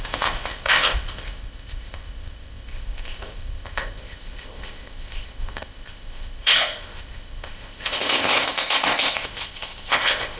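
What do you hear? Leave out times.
A deck of oracle cards being shuffled by hand: bursts of quick papery card flicks and patters, with pauses between.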